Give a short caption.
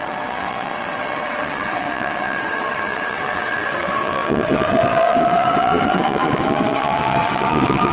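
Electric suburban multiple-unit trains on an overhead-wire line: one runs past and pulls away, its motor whine falling in pitch over rail and wheel noise.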